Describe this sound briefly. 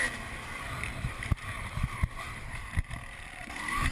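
Dirt bike engine revving up and down over and over as it is ridden hard on a rough trail, with repeated rising sweeps in pitch as it pulls through the gears. Wind rush and sharp knocks from the bumps sound over the engine on the chest-mounted camera.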